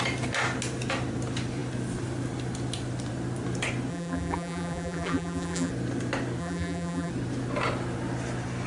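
A few sharp clicks in the first second as the power plug is pushed into the Dell Inspiron 15R laptop's side jack, then scattered faint clicks and taps over a steady low hum.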